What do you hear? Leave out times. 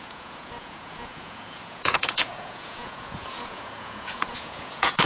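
Clicks and knocks from an antique Willcox & Gibbs sewing machine being handled and turned over. There are a few light ones.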